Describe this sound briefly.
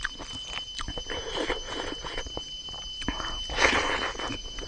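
Close-miked eating sounds: chewing with many short crisp clicks and smacks, over a steady high-pitched whine.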